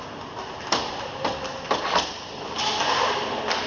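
Hockey game play echoing in an indoor rink: sharp clacks of sticks and puck about a second in, twice around two seconds and again near the end, over steady rink noise from the skaters, with faint distant shouts.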